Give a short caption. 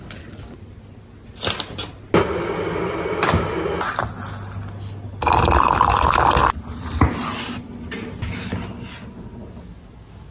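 Kitchen work sounds.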